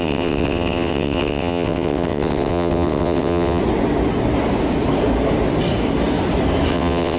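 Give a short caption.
R160 subway train departing the station and rolling past, a steady rumble of wheels on rail.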